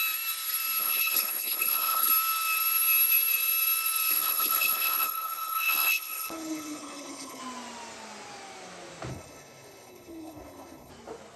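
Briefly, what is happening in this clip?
Festool plunge router starting up and cutting a straight line through solid cherry, with a steady high whine.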